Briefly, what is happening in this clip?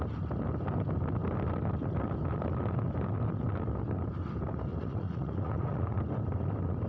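Wind rushing over the microphone of a camera carried on a moving vehicle, with the steady low noise of the vehicle's engine and tyres on the road.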